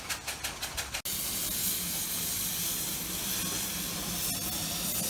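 Steam traction engines hauling a 40-tonne transformer: rapid exhaust beats, about six a second, then, after an abrupt cut about a second in, a steady hiss over a low hum.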